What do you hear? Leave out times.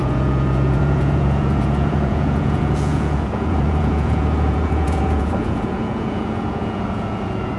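Leyland Olympian double-decker bus with a Cummins LT10 diesel engine and ZF 4HP500 automatic gearbox, running through traffic.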